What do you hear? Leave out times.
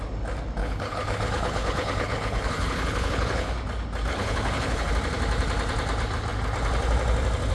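Electric Berner Oberland Bahn train at the station.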